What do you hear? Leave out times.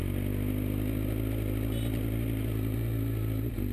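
Suzuki GSX-R1000 inline-four engine running at low revs on a rough gravel track, its pitch rising and falling with the throttle.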